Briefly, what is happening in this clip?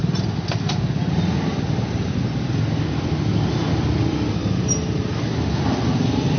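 A motor vehicle engine running steadily as a low rumble.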